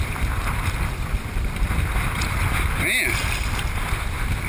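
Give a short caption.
Steady wind rumble on the camera microphone over the wash of shallow seawater that mating nurse sharks are churning and splashing.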